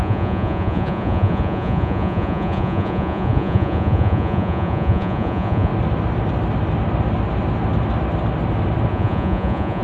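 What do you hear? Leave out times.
A boat engine running steadily: an even low drone with a constant hum that does not change in pitch or level.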